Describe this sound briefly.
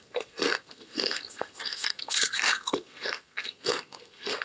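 Dry edible clay chunks being bitten and chewed: a rapid run of crisp crunches.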